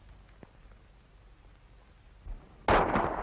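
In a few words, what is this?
gunshot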